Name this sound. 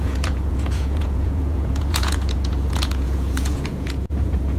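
plastic packaging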